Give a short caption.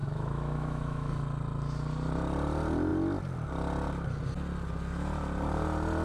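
RPS Condor 150cc single-cylinder four-stroke motorcycle engine accelerating through the gears, rising in pitch with several brief dips at the shifts.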